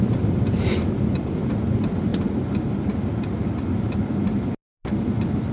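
Car interior with the engine and road noise running steadily, and a turn signal ticking about twice a second. The sound drops out completely for a moment near the end.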